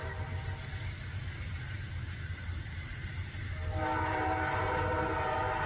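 Amtrak Downeaster train sounding its horn twice, several notes at once: a blast of about two seconds at the start, then a longer one from about three and a half seconds in. A steady low rumble of the departing train runs underneath.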